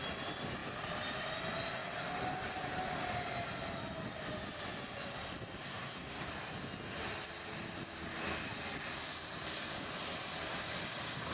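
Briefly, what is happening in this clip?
Boeing 757 jet engines running at taxi power as the airliner turns close by.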